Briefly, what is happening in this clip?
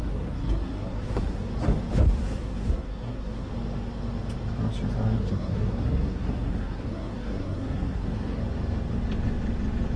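Kia light truck's engine running steadily, heard from inside the cab, held at the half-clutch against the applied foot brake so the truck does not move off.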